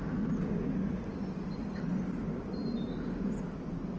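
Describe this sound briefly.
Steady low outdoor rumble with faint, scattered chirps of small birds.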